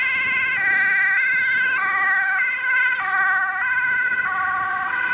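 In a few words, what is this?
ambulance siren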